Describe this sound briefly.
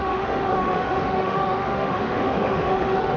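Canadian Pacific coal train rolling by: a steady, loud rumble of locomotives and wheels on rail that grows slowly louder.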